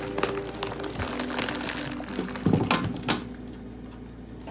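Handling sounds of a metal toolbox being moved and turned: a run of small clicks and knocks, with a few louder knocks about three seconds in, then quieter.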